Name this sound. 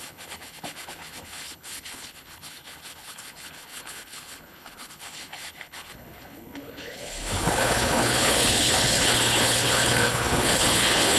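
bench grinder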